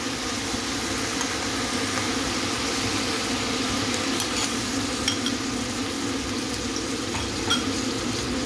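Cauliflower and ground beef sizzling steadily in a stainless-steel pan while a spoon stirs in tomato paste, with a few light clicks of the spoon against the pan in the second half.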